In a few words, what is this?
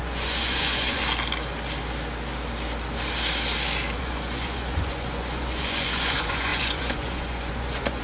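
sponge squeezing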